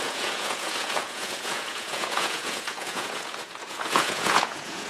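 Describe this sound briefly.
Pink bubble wrap crinkling and crackling as it is handled and unwrapped by hand.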